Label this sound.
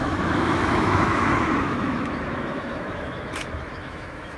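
vehicle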